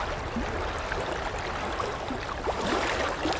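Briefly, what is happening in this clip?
Choppy sea water sloshing and splashing around a microphone at the waterline, swelling and easing with the passing waves.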